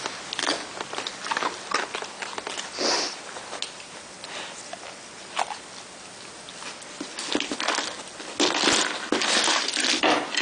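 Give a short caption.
Kong Wobbler plastic puzzle toy being nosed and rolled by a German shepherd, the kibble and treats inside rattling in irregular bursts of clicks with quieter gaps between.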